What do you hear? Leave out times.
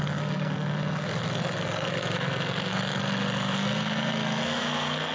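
Supercharged racing engine of a Pro Modified pulling tractor running at full throttle under load.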